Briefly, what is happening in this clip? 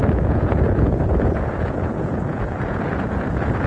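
Wind buffeting a phone microphone outdoors.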